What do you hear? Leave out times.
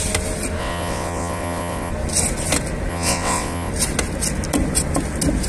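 Large kitchen knife chopping tomatoes on a thick wooden log-slice board, the blade knocking the wood in irregular strokes.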